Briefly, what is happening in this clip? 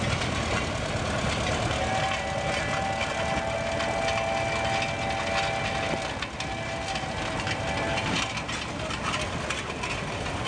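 Antique farm tractor engines running at low speed as tractors, among them a red Farmall, drive slowly past.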